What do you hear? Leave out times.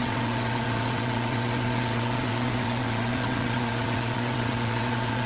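Steady electrical hum over an even hiss from aquarium equipment, unchanging in level and pitch.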